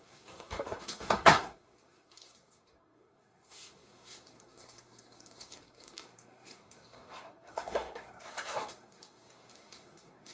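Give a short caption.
Packaging being handled while a mechanical keyboard is unboxed: irregular crinkling and rustling of plastic wrap with knocks of the keyboard and cardboard box.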